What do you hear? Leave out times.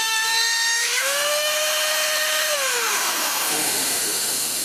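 Table-mounted router switched on, its high motor whine dropping in pitch as the bit bites into a rough-sawn board fed along the fence to cut a rabbet.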